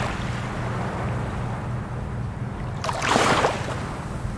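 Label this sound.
ocean waves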